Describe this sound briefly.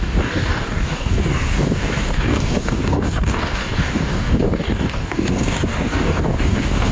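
Wind buffeting the microphone of a camera on a moving mountain bike, over a constant rumble of tyres on the trail, with frequent short clicks and rattles from the bike on rough ground.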